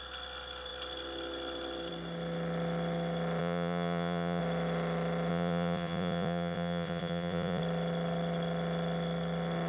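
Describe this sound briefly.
Pressure washer running steadily as it sprays, a constant machine hum with spray noise.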